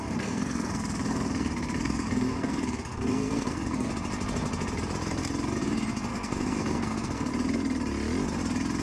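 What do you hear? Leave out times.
Dirt bike engine revving up and down over and over, the throttle opened and closed in quick bursts.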